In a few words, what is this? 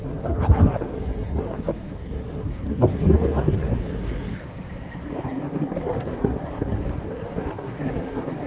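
ship engine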